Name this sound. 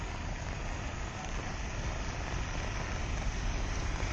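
rain and waterfall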